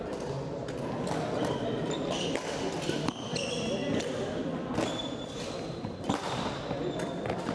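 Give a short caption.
Badminton rally on an indoor court.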